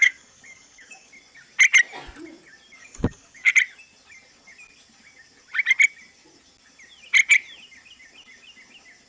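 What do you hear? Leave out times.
Young yellow-vented bulbul (trucukan) calling.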